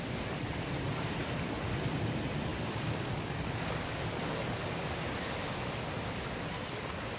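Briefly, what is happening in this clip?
Ocean surf rushing through a rocky channel: a steady wash of churning, foaming water.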